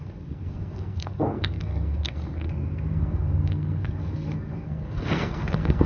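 Close mouth noises of two people eating cream cake face-down from plates without hands: biting and chewing with scattered small clicks, and a louder noisy burst near the end.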